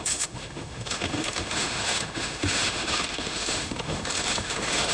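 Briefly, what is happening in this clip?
Crinkling and rustling of a food wrapper.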